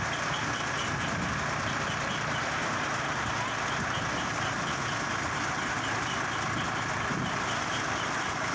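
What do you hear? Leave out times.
Tractor-driven thresher running steadily with the tractor engine, its drum churning through the leafy crop plants being fed into the hopper.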